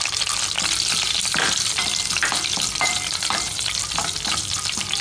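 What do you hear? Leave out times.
Tempering seeds and dried red chillies sizzling and crackling in hot oil in a metal pot, with a spoon stirring and scraping against the pot.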